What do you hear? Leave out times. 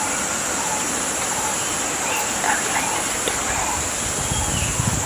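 Steady high-pitched insect chorus, like crickets.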